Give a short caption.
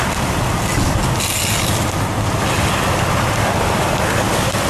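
Steady rushing noise of a working structure fire: fire engines running with hose streams spraying water onto the burning house.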